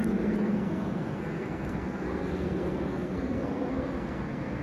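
Steady low engine hum with a rush of noise over it, swelling briefly at the start and then holding even.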